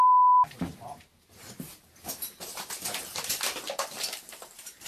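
A censor bleep: one steady high-pitched beep about half a second long at the very start, the loudest sound here. Then scattered clattering and rustling of rubble and glass bottles being trodden on and knocked about.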